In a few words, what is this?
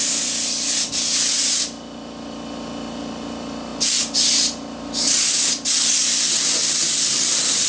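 air gun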